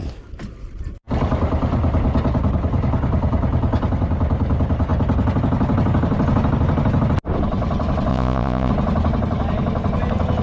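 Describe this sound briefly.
The engine of a small motorized outrigger boat (bangka) running steadily while under way.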